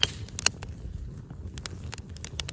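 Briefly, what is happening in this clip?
Wood campfire crackling and popping.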